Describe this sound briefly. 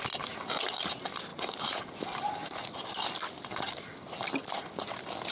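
A hand kneading soft, sticky maida dough in a steel bowl: irregular wet squelches and slaps as the dough is pressed and folded.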